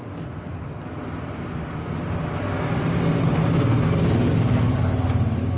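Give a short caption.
A motor vehicle passing by.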